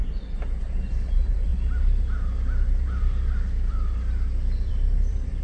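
Low, steady rumble of a Ford Ranger pickup driving slowly on a dirt trail, heard from inside the cab. From about one and a half seconds in, a series of short, high animal calls repeats about twice a second.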